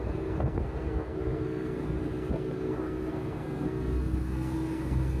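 A motorboat's engine running steadily under way, with a couple of sharp knocks.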